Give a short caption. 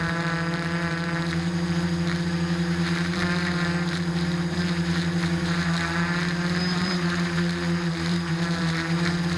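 Quadcopter's electric motors and propellers buzzing steadily, heard close up from the onboard camera, the pitch wavering slightly as it flies.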